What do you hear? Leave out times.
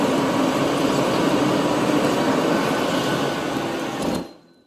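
Airliner cabin noise: a steady rush of engine and airflow noise with a faint hum.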